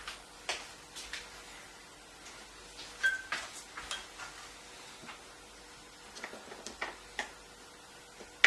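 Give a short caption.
Scattered light clicks and taps of watercolour brushes and painting tools being handled.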